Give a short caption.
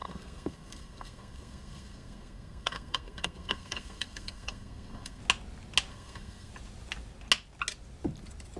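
Plastic cell covers being pried off a serviceable (non-maintenance-free) lead-acid boat cranking battery, to check the electrolyte.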